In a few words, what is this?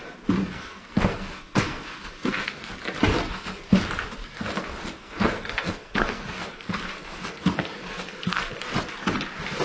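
footsteps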